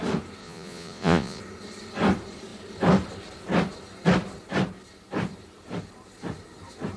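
Steam locomotive starting away with its train: loud exhaust chuffs, about a second apart at first and quickening to about two a second, over a steady steam hiss, growing fainter near the end.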